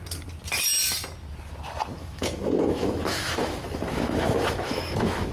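A person getting down onto a concrete garage floor under a car: rustling, scuffs and light clinks, with a loud rustle about half a second in and another near the end.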